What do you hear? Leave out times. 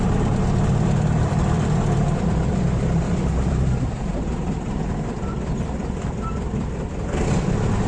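Old jeep's engine running, heard from inside the open cab as it is driven, with a steady low rumble.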